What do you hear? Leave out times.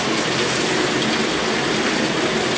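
Steady hiss of food sizzling in clay tajines over gas burners.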